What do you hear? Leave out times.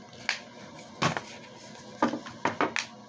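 Irregular light clicks and knocks of a wooden shadow box frame with a glass front being handled and taken apart by hand.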